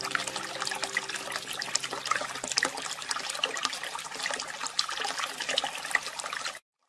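Water trickling and splashing with many small droplet sounds, like a small stream. It cuts off suddenly about six seconds in.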